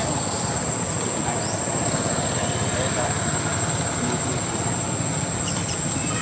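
A steady, high-pitched insect drone, one unbroken tone, over a low outdoor background hiss.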